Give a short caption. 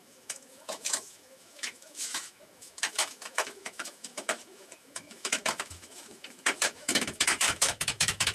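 Hands fitting a white plastic cable run along the wall.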